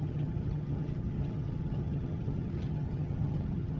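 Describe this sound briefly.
Steady cabin rumble of a Boeing 787-9 airliner on final approach, with landing gear down and flaps extended: low, even airflow and engine noise heard from inside the cabin, with a faint steady whine over it.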